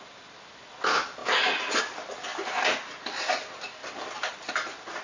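Cardboard mug box being opened and paper packing rustled and crinkled as it is pulled out, in irregular bursts. A sharp knock or snap of the box about a second in is the loudest sound.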